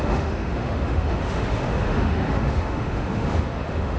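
R142 subway train arriving on an elevated steel track structure overhead: a loud, steady rumble.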